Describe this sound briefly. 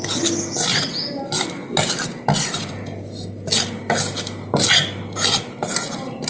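Metal spatula stirring and scraping a dry roasted-chickpea-flour mixture around a metal kadai.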